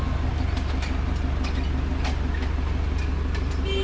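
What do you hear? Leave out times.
Steady low street-traffic rumble, with scattered sharp metallic clicks and clanks as a wheel clamp is fitted onto a parked car's front wheel.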